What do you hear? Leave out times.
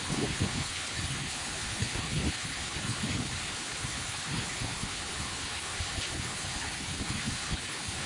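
Waterfall of thin streams and scattered drops falling down a rock cliff onto boulders and a pool: a steady hiss of falling and splashing water, with irregular low thuds throughout.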